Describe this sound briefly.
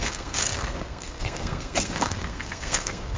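Footsteps on dry leaf litter and twigs along a forest path: an uneven run of crackles and rustles.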